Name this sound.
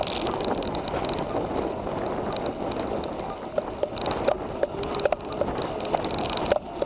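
horn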